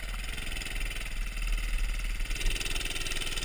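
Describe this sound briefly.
Minibike engine running while the bike is ridden, with a steady low rumble.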